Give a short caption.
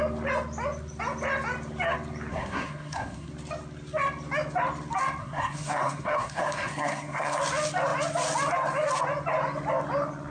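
A pack of hounds baying in full cry while running a rabbit. Many dogs' voices overlap in a rapid, unbroken chorus.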